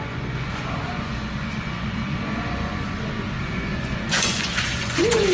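A steady low hum, then about three-quarters of the way through a sudden rush of water bursting from the bottom valve of a conical stainless brewing tank and splashing onto the floor. It is the sign that the tank has filled with water.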